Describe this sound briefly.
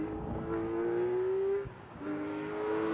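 Porsche 911 GT3's naturally aspirated flat-six under hard acceleration.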